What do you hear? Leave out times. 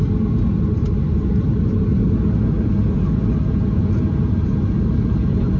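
Steady, even low rumble inside the cabin of a Boeing 737-800 descending on approach to land: its CFM56 jet engines and the rush of air along the fuselage heard from a window seat over the wing.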